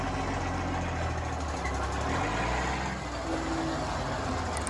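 Large diesel engine of a heavy-duty wrecker tow truck running hard, its pitch shifting about halfway through.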